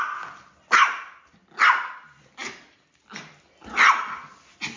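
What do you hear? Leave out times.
A small dog barking.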